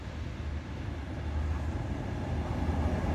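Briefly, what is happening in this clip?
Two Class 37 diesel locomotives with their English Electric V12 engines passing at speed on a railhead treatment train.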